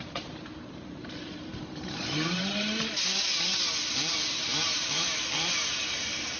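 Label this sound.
chainsaw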